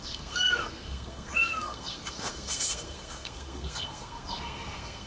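Kitten mewing three times, about a second apart, each a short high call that rises and falls in pitch.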